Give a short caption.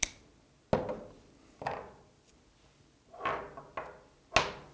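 Scotch double-sided outdoor mounting tape being handled.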